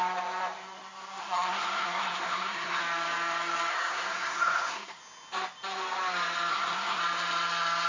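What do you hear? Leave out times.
Dremel rotary tool with a drill bit running with a steady whine as it is plunged into and cut through foam.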